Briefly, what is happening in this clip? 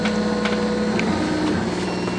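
50 W laser engraver/cutter running while it cuts acrylic: a steady machine hum made of several steady tones.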